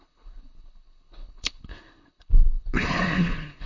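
A man's stifled, breathy laugh into a close microphone, about two and a half seconds in, after a single sharp click.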